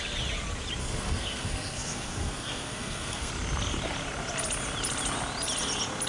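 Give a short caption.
Outdoor ambience of small birds chirping.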